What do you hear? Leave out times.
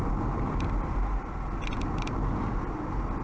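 Steady rumble of a car's tyres and engine heard from inside the cabin while driving, with a few faint clicks.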